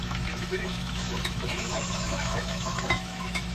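Spiced chicken pieces frying in oil in a cast iron pot, sizzling steadily, while metal tongs click and scrape against the pot as the browned pieces are lifted out. A steady low hum runs underneath.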